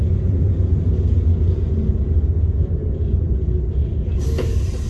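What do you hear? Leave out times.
Cab rumble of an SBB RBDe 560 'Domino' electric multiple unit.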